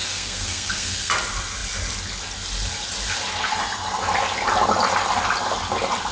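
A pakwan, a flat maida disc, deep-frying in hot oil in a steel kadai: a quiet, steady sizzle with fine crackling that grows busier about halfway through, and one light click about a second in.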